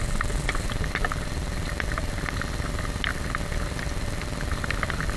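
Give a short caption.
Raindrops ticking irregularly against a motorcycle-mounted camera while riding in the rain, over a steady low rumble of the motorcycle and wet road.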